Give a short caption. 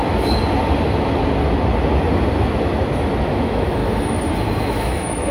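11th-generation Athens Metro Line 1 electric train pulling out and accelerating: a steady rumble of wheels on the rails with a whine that rises in pitch.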